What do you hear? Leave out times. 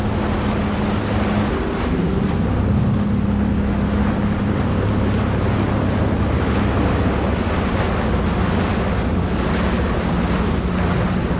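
A moving boat.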